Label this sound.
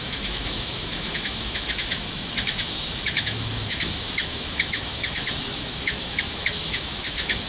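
hummingbird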